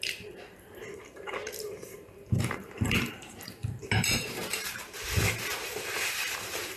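Metal fork and spoon clinking and scraping against a ceramic bowl while eating pasta, with a few sharp clinks about halfway through as the cutlery is put down in the bowl.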